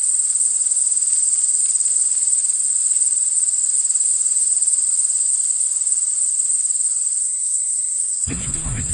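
A chorus of night insects giving a continuous high-pitched trill. About eight and a half seconds in, a low rustling rumble joins it.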